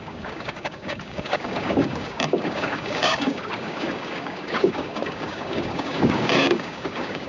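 Water splashing and slapping against the hull of a small open sailing dinghy under way close-hauled, with wind on the microphone. There are louder splashes about two, three and six seconds in.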